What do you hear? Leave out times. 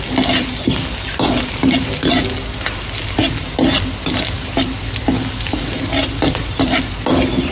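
Chopped garlic and red chilies frying in a steel wok, sizzling steadily, while a metal spatula scrapes and clicks against the wok as they are stirred until fragrant.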